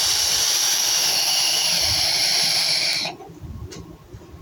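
A long drag on a vape: a steady airy hiss of air being drawn through the device, lasting about three seconds and then cutting off.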